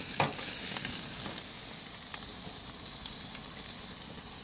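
Stuffed matambre meat roll sizzling on a hot gas grill, its fat melting and dripping onto the hot plates below, with a steady hiss and small crackles. A single knock comes about half a second in.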